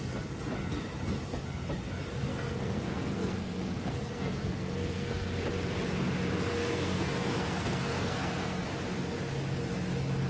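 JR West 87-series Twilight Express Mizukaze diesel-electric sleeper railcar train passing slowly. Its underfloor diesel engines give a steady hum with a thin whine over it, and the wheels rumble on the rails.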